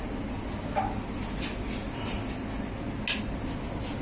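Hands handling a parcel and clothing: a few soft rustles and light clicks, the sharpest about three seconds in.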